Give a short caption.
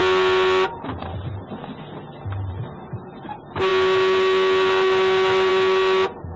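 Vehicle horn sounding two long steady blasts on one pitch.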